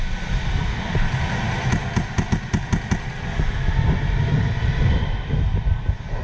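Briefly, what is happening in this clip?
Polarstar HPA-powered airsoft rifle firing.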